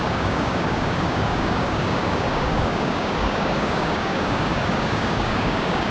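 Steady rush of a fast-flowing mountain river, an even noise with no breaks.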